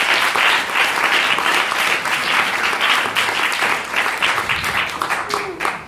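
Theatre audience applauding, a dense crackle of many hands clapping that ends abruptly about five and a half seconds in.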